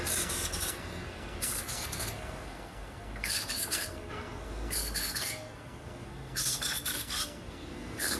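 Aerosol spray can squirted in six short hissing bursts, about one every second and a half, into the threaded head-bolt holes of an engine block to clean rust from the threads.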